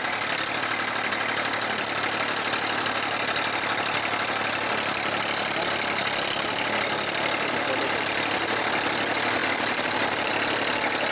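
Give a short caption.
Diesel tractor engine running steadily under load as it pulls a reversible plough, growing gradually louder as the tractor comes closer.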